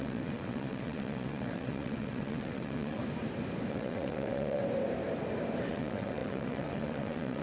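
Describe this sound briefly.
Steady cabin noise of an Airbus A380-861 climbing out: the low rumble of its Engine Alliance GP7200 turbofans and the rushing airflow, heard from a window seat over the wing.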